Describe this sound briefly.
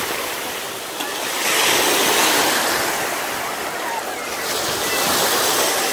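Small sea waves breaking on a sandy shore.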